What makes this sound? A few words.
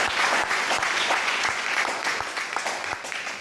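applause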